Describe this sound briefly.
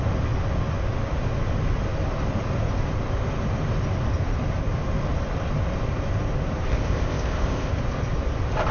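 Hino Profia truck's diesel engine and road noise as it drives: a steady low rumble, with a few brief higher-pitched sounds over it.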